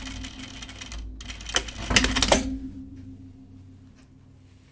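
Juki sewing machine running as it stitches a seam in light rayon, then stopping about two and a half seconds in; faint small handling clicks follow.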